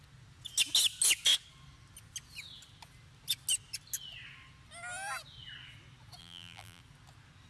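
Animal chirps and squeaks: four sharp high chirps about half a second in, two more near the middle, then a short wavering squeal, with a few faint falling whistles between them.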